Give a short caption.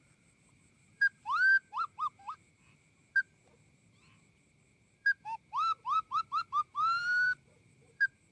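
Hand-held bird-call whistle blown as a lure to draw birds into a catching net, imitating bird calls. It plays phrases of quick rising, slurred notes separated by pauses.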